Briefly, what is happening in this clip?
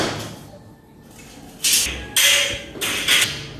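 Hammer blows on a metal ceiling wall angle, fastening it to a concrete wall.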